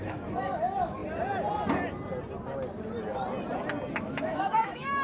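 Soccer players and sideline spectators shouting and calling out during play: short rising-and-falling calls one after another, with a few sharp knocks and one louder shout near the end.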